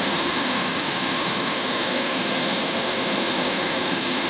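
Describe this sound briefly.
Bosch PFS 5000 E paint spray system running steadily: its turbine blower feeds air down the hose to the spray gun, with the hiss of paint being atomised onto a wall.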